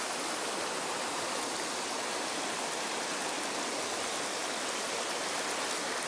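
Mountain stream running fast over rocks and a shallow riffle, a steady, unbroken rush of water.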